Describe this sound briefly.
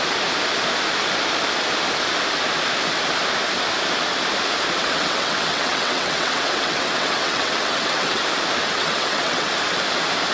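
Water of the hot-spring-fed Kamuiwakka River rushing steadily down a small waterfall cascade over rock.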